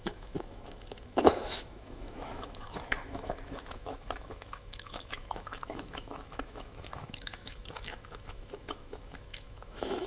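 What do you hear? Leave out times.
Close-miked eating of whole shell-on shrimp in chili sauce: bites and chewing with crunching shell and small wet mouth clicks.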